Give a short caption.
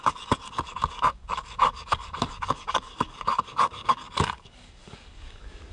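Short-sword blade shaving curls off a fatwood stick.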